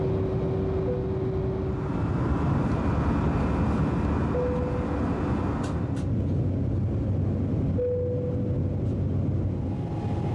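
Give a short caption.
Airliner cabin seatbelt-sign chimes.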